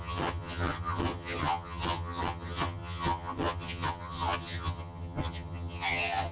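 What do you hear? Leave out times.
Crushed ice being bitten and chewed close to a lapel microphone: dense, continuous crunching and cracking.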